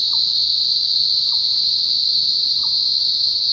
投64鄉道, 桃米里Puli Township - in the morning
in the morning, Bird sounds, Cicadas sound
Zoom H2n MS+XY
Nantou County, Puli Township, 水上巷, 8 June